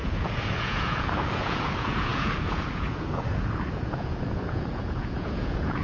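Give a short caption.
Wind buffeting the microphone of a GoPro Hero 7 Black on a moving bicycle, a steady rumble with the tyre noise of riding on the paved cycle path, and light clicks and rattles scattered through it.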